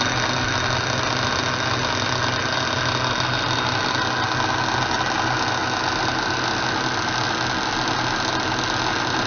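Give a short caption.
Steady electrical-mechanical buzz from an ultrasonic test rig, with ultrasonic probes driven by a function generator, made of a low hum and thin, steady high whines.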